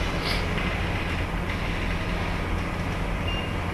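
Steady low mechanical hum over a constant background noise.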